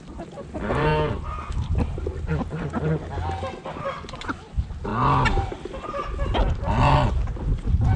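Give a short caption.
Poultry calling while feeding at food bowls.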